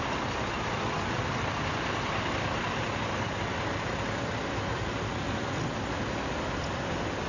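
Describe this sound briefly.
Idling diesel engines of parked decorated trucks, a steady low rumble with no change in pitch or level.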